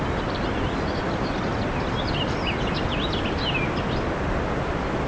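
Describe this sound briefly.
Birds chirping over a steady rushing noise.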